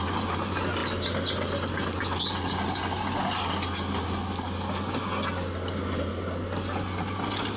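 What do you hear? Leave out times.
Kobelco SK250LC tracked excavator travelling: its diesel engine runs with a steady low hum while the steel tracks give scattered clanks and brief squeaks as they roll.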